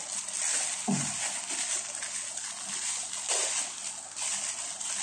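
Thin plastic sheets crinkling and crackling as burger patties are peeled off them by hand, with one sharper crackle about three seconds in, over a steady hiss.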